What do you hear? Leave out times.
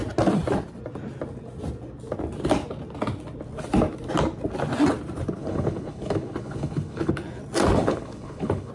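Cardboard toy box being handled and opened by hand: scattered taps, knocks and rustles of the cardboard.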